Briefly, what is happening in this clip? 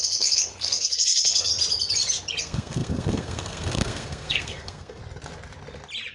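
A flock of budgerigars flapping their wings as they fly up around the aviary.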